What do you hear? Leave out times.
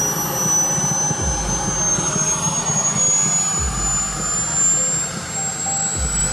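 Kingtech K-130 G4 model turbine jet engine running with a high whine that climbs steadily in pitch as the turbine spools up.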